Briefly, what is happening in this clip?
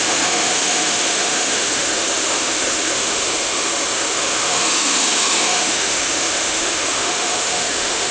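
Handheld hair dryer running steadily during a blow-dry: a constant rush of air over a thin steady motor whine.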